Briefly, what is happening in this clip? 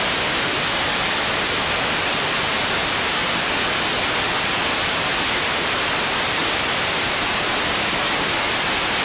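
Loud, even hiss of static from an analog FPV video receiver that has lost the drone's video signal.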